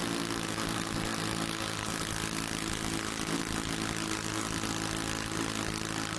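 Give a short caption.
Two OS Max FS40 Surpass four-stroke glow engines on a twin-engine model plane running with their propellers turning.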